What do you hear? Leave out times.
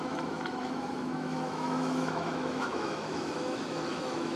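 Sunward SWE210 hydraulic excavator's diesel engine running steadily under digging load, its pitch rising and falling a few times as the hydraulics work. A few short sharp knocks as the bucket works rocky soil.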